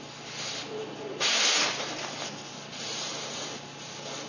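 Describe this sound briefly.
Oxy-acetylene cutting torch hissing steadily, with five short loud blasts as the cutting oxygen is blipped to burn away a wheel bearing race on the hub a little at a time.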